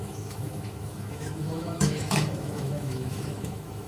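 Steel ladle stirring a thick dal curry in a stainless steel kadai, knocking twice against the pan about two seconds in, the two clinks about a third of a second apart.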